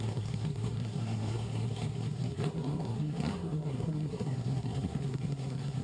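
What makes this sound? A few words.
motorcycle engine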